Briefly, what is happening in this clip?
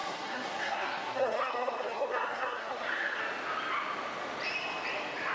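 Several dogs barking and yipping at once, the calls overlapping at different pitches without a break, with people talking underneath.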